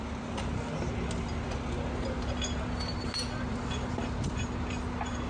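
Fire truck's diesel engine idling with a steady low hum, with scattered light metal clinks and clicks from rigging hardware as a lifting strap and cable are handled.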